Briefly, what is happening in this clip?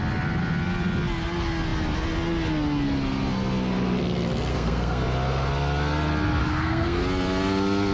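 Suzuki GSX-R150's single-cylinder four-stroke engine at racing revs. Its pitch climbs again and again under acceleration and drops sharply on each change or slowdown, over a steady rush of noise.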